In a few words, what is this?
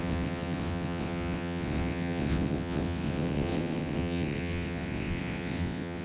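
bus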